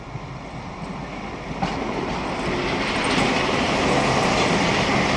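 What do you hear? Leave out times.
RENFE Class 308 'Yeye' diesel locomotive rolling slowly past.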